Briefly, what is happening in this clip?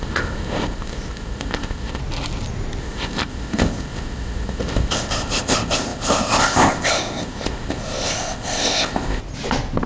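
Pine pieces being handled on a workbench.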